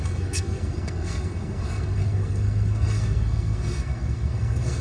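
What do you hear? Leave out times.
Steady low rumble of city traffic.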